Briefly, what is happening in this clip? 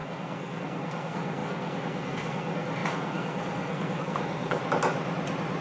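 Small metal-on-metal clicks and taps from a Torx driver and screwdriver working screws out of the aluminium bar on a Braillo embosser's magnet rack, a dozen or so scattered through, over a steady low hum.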